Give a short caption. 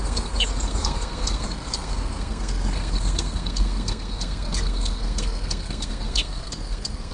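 A bird's short, sharp call notes, each sliding quickly downward, about six of them at irregular intervals, over a steady high-pitched insect trill and a low rumble.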